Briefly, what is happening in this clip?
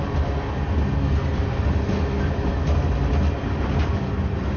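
Freight train of covered hopper cars rolling past: a steady rumble of steel wheels on rail, with irregular clicks and clanks of wheels passing over rail joints.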